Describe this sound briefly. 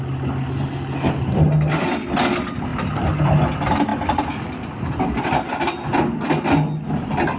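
Komatsu PC300 hydraulic excavator's diesel engine running under load while its bucket digs into broken rock and gravel.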